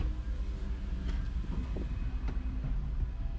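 Steady low rumble of a Chevrolet pickup's engine heard from inside the cab as the truck is put into reverse to back out, with a few faint clicks.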